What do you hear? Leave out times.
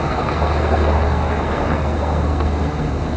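A steady low hum like a running engine, under a haze of wind noise.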